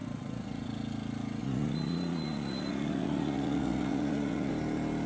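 Predator 2000 inverter generator's small single-cylinder engine running just after a pull-start, uneven and slow at first, then speeding up about one and a half seconds in and settling at a steady higher speed. It had been suspected of being flooded, and the owner thinks it needs a new spark plug. A brief high beep sounds near the middle.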